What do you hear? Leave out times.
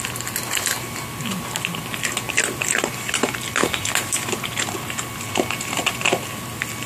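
A puppy crunching dry kibble from a metal bowl: irregular crunches and bites.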